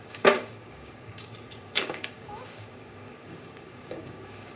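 Plastic wrapping on an electric oven rustling and crackling as it is pulled off, with a sharp crackle about half a second in and another about two seconds in.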